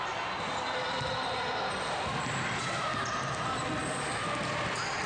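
Basketball being dribbled on a hardwood gym floor, with sneaker squeaks and chatter from players and spectators.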